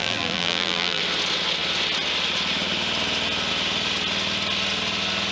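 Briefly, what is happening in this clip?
Wheel Horse garden tractor's small single-cylinder engine running steadily under way.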